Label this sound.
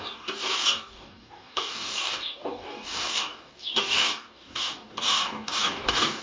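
trowel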